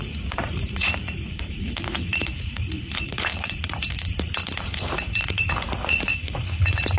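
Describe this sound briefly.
Scattered sharp clicks and clinks as chopped shallots, garlic and chilies are scraped from a ceramic plate over a wok of heating oil.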